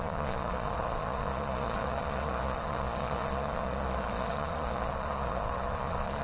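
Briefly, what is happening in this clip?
Multirotor camera drone's motors and propellers running steadily in flight, heard close up from the camera on the drone itself, with small shifts in pitch now and then.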